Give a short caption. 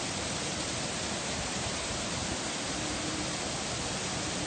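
Small man-made waterfall: water pouring in a sheet over a wall into a pool, a steady rushing.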